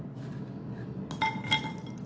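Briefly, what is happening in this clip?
A metal zucchini corer scraping out the flesh of a kusa (Middle Eastern zucchini) in light, repeated strokes.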